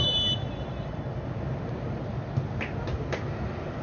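Referee's whistle: one short, shrill blast of about half a second, stopping play.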